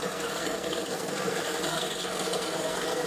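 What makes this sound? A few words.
power tool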